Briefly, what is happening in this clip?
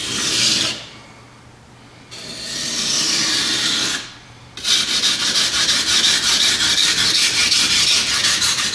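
An R2-steel Japanese chef's knife blade being scraped back and forth across a wet whetstone, grinding steel off the edge.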